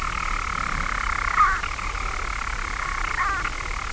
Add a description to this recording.
Skokholm Island Bird Observatory ... storm petrel singing ..? birds nest in chambers in the dry stone walls ... they move up and down the spaces ... they also rotate while singing ... lots of thoughts that two males were singing in adjacent spaces ... open lavalier mics clipped to sandwich box ... on a bag close to wall ...